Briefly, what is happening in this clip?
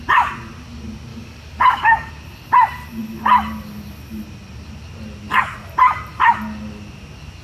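Small dog barking at a deer with high, sharp barks in short bursts of one to three.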